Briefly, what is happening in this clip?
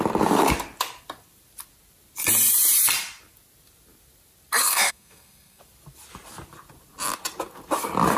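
Rubber balloons filled with coloured slime liquid being handled and squeezed, the liquid squirting out of the balloon necks into a glass bowl of glue in four separate noisy bursts.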